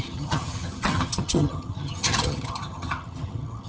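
Aluminium foil crinkling under hands, with a string of light clicks and taps. The sharpest come about a second and one and a half seconds in.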